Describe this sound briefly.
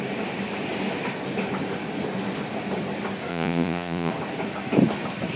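Escalator running with a steady mechanical rumble and hum.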